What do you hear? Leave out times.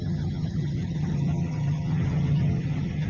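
Skid car's engine revving hard, heard from inside the cabin.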